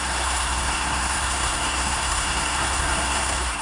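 Singer 401A sewing machine running at speed, sewing a decorative stitch pattern with rapid, even needle strokes. It slows and stops near the end.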